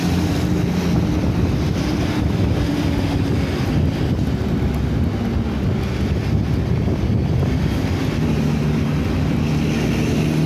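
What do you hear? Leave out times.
Cummins ISBe 6.7 inline-six diesel of an Agrale MT15 city bus running through a free-flowing straight exhaust, heard from on board while driving. The engine note climbs and drops several times as the bus accelerates and the automatic gearbox changes gear.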